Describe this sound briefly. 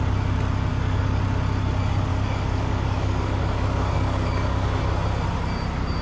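Paccar MX 460 six-cylinder diesel of a DAF XF105 truck idling steadily at standstill, heard from inside the cab.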